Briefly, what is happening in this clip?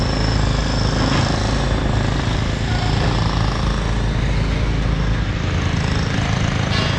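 Steady outdoor din of a building site with a low rumble, broken a few times by short sharp knocks.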